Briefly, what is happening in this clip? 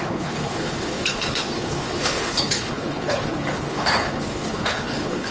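A metal spoon clinking and scraping against a small stainless steel saucepan while puree is scooped out and spooned onto a plate.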